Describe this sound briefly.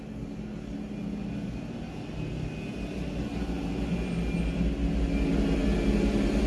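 A low engine drone with a steady hum in it, growing gradually louder.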